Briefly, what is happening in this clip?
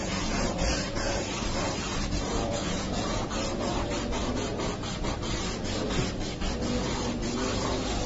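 A folded scrap of paper rubbed back and forth over graphite pencil shading on drawing paper to blend it: a faint, continuous scratchy rubbing of many quick short strokes.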